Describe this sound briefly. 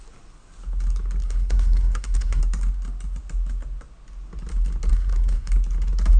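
Fast, irregular typing on a computer keyboard, picked up by a desk microphone.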